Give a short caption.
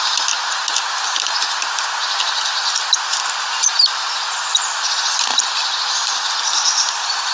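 Small birds at a plastic tray feeder: frequent sharp clicks and taps of pecking at seed.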